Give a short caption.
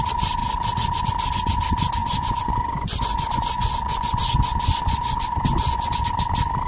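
H&L airbrush spraying two-component PU epoxy primer in three long bursts of air hiss with a steady high whine.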